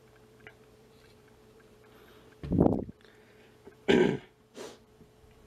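A man clearing his throat about three seconds in, then coughing a second later and giving a short sniff. A faint steady hum runs underneath.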